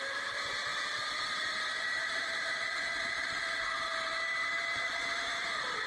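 Electric go-kart's motor whining under acceleration, its pitch rising slowly as the kart gains speed, then dropping suddenly near the end as it slows, over a steady hiss of tyre and air noise.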